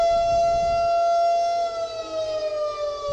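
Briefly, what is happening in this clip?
Federal Signal 2001-130 electromechanical rotating outdoor warning siren sounding a wail: its tone climbs quickly, holds.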